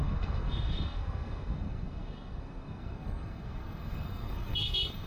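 Steady low rumble of a car driving on a winding mountain road, with short horn toots a few times, the loudest near the end.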